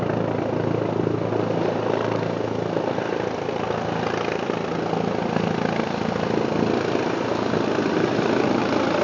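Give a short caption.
Eurocopter EC135 air-ambulance helicopter coming in to land, its rotor and twin turbine engines running.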